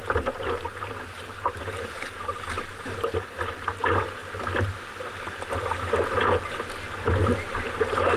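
Sea water sloshing and slapping against a sea kayak's hull and bow as it is paddled through swell, in irregular splashes over a steady low rumble. The splashes are heavier in the second half.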